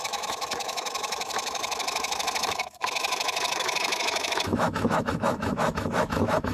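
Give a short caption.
Hand saw cutting through a thick dead log in quick, steady back-and-forth strokes.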